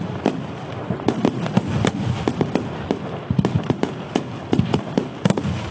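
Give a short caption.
Starmine fireworks barrage: a rapid, continuous run of mortar launches and aerial shell bursts, many sharp bangs overlapping.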